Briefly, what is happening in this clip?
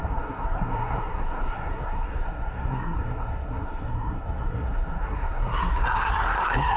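Car driving with steady road noise and low rumble.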